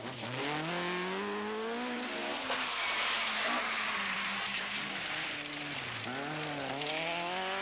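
Ford Escort Mk2 rally cars driven flat out on a gravel forest stage. The engine note climbs and drops sharply at each gear change, several times over, over a hiss of tyres spraying gravel.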